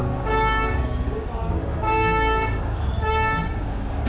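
Motor scooter horn honking three times in quick succession, the middle honk the longest.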